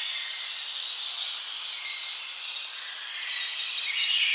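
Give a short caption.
Small birds chirping and singing, many short overlapping calls and quick trills, over a faint steady background hiss.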